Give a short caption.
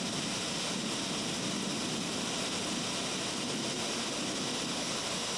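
CNC wood router with its spindle running and cutting into a sheet of board as the gantry moves: a steady rushing machine noise with a low hum underneath.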